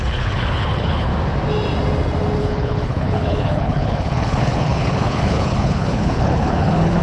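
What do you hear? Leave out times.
Yamaha R15M motorcycle engine running at road speed, its note rising and falling several times with throttle changes and gear shifts, over steady wind and road rush on the microphone.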